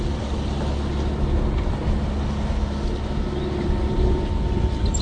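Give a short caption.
Wind buffeting the microphone over the rush and splash of choppy sea water along a sailboat's hull, with a steady low hum underneath.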